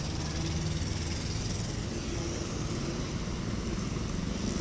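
Steady outdoor background noise, a low rumble with hiss and nothing distinct standing out.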